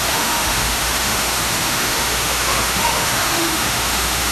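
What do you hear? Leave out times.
Steady rushing of an indoor waterfall cascading down an artificial rock wall, with faint distant voices now and then.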